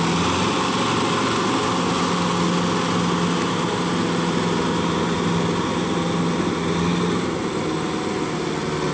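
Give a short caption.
Kubota tractor's diesel engine working steadily under load as it pulls a rear rotary tiller through a wet paddy. Its steady note shifts in pitch a few times as the load changes.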